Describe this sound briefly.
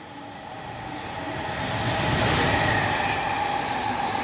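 JR Freight EF210 electric locomotive hauling a container freight train through at speed.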